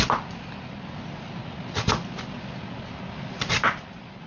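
Kitchen knife cutting through a thick round of Korean radish and striking a bamboo cutting board: four sharp knocks, irregularly spaced, the last two closer together.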